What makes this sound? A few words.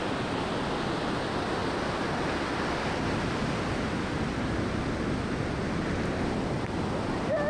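ocean surf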